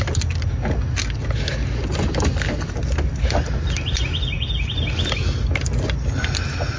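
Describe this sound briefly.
Scattered clicks and clinks of parts and tools being handled in a car's engine bay, over a steady low rumble.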